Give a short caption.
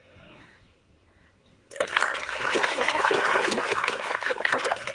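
A hand swishing and splashing water in a plastic basin while washing plastic toy animals.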